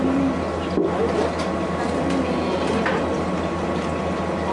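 A steady low hum with a few light taps and knocks from hands working rice and nori at a sushi counter.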